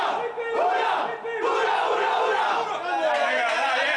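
A football team's pre-match battle cry: many men in a tight huddle shouting together at full voice.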